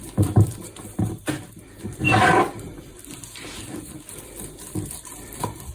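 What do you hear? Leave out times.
A fork stirring flour into water to mix a wet pizza dough in a bowl, a soft sticky scraping with a few louder scrapes of the fork against the bowl.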